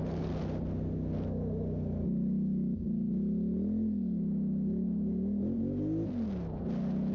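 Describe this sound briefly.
2017 Polaris Sportsman XP 1000 ATV's twin-cylinder engine running under way.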